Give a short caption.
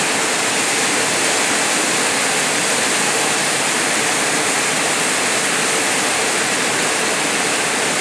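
Waterfall pouring into a rocky plunge pool: a steady rush of falling water that does not change.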